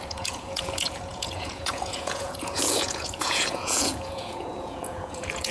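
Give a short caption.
People eating spicy braised chicken and baby octopus: chewing, slurping, and chopsticks and a ladle clicking and scraping against bowls and the cast-iron pan, heard as many short separate sounds.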